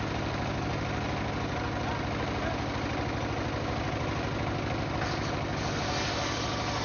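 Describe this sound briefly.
Single-cylinder diesel engine running steadily, driving a homemade circular saw bench that rips teak logs.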